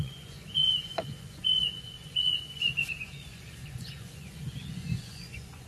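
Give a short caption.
A bird calling: a series of about five short, clear whistled notes, evenly spaced, the last ones sliding down in pitch, over uneven low background noise.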